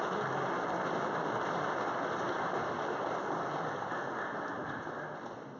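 Audience applauding, the clapping slowly dying away near the end.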